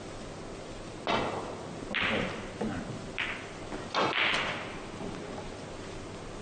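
Snooker shot: the cue tip strikes the cue ball, then a sharp click as the cue ball hits a red, followed by a few more clicks and knocks as the balls strike each other and the cushions. About six strikes in all, spread over roughly three seconds, the loudest near the start.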